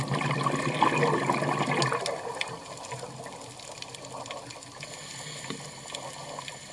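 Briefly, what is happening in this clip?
Underwater sound from scuba dive footage.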